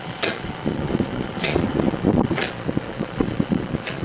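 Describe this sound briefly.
Hitachi EX75US-5 excavator's diesel engine running steadily while the boom, arm and bucket are worked, with a steady hydraulic whine.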